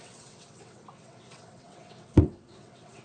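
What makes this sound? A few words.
table knock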